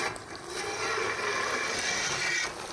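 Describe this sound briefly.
A large aluminium pot of chicken-feet curry boiling, bubbling steadily.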